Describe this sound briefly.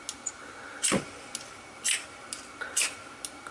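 UST SparkForce fire starter.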